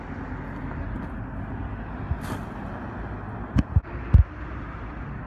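BMX bike rolling over brick paving, a steady rumble, with three sharp knocks of the bike hitting the ground a little after three and a half seconds in.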